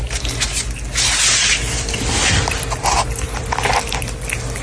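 Prairie dog chewing a treat held in its front paws: quick, faint crunching nibbles with a few sharper bites.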